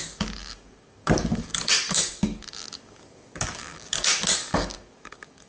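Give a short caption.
Plastic Pampered Chef cookie press clicking as its trigger is squeezed to push out spritz cookie dough, one squeeze per cookie.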